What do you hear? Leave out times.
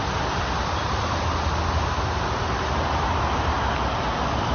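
Outdoor garden ambience of steady insect chirring.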